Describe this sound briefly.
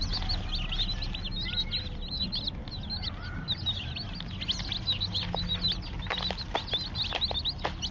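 Newly hatched Fayoumi chicks peeping rapidly and continuously, with short low clucks from the brooding hen now and then.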